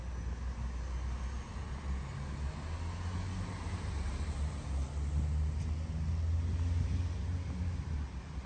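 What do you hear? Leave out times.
Road traffic on a wet street: vehicles passing with tyre noise on the wet road surface, swelling and fading several times over a steady low rumble.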